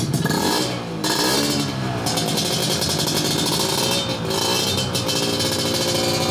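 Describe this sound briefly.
Yamaha 125 cc motorcycle engine breathing through an aftermarket stainless exhaust.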